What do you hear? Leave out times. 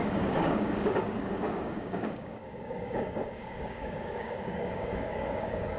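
Meitetsu 3500-series electric train running.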